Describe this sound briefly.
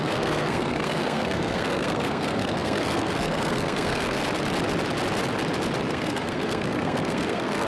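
Steady, loud rush of wind over the microphone of a motorcycle at motorway speed, with the motorcycle's running noise underneath.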